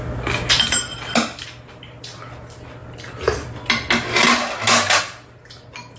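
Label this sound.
cutlery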